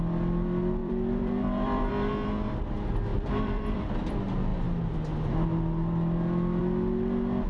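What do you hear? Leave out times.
Mitsubishi Colt GLi's 1.3-litre four-cylinder engine, heard from inside the cabin through a Kawasaki Ninja motorcycle exhaust, revving hard on a slalom run.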